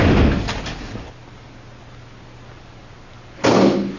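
Two loud bangs about three and a half seconds apart. The first rings on for about a second, and a faint low hum lies between them.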